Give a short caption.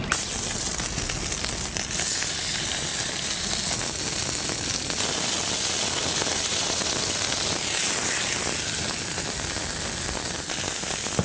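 Beef burger patties sizzling loudly in oil on a hot stone slab, a steady frying hiss.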